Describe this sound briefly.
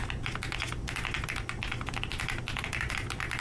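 Continuous fast typing on a Zoom65 mechanical keyboard with lubed Outemu Sky 62g switches on a polycarbonate plate, in a case packed with foam.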